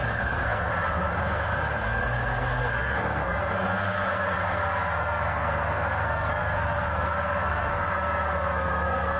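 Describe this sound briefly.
Blade 350 QX quadcopter's four brushless motors and propellers whining in flight, heard from the onboard camera.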